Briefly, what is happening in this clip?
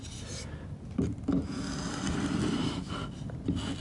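A wooden board being handled and set against a metal pocket hole jig: a few light knocks and a brief rubbing scrape.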